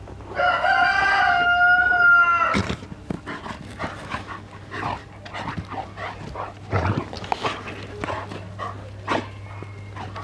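Tornjak and Bucovina shepherd dogs wrestling in play. A loud, drawn-out high cry lasts about two seconds near the start, then many short scuffling sounds follow.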